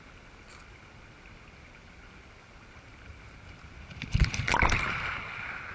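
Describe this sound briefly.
Shallow stony river running steadily.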